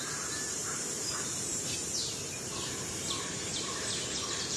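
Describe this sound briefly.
Daytime forest ambience: birds calling with short falling chirps and whistled notes over a steady high-pitched insect drone.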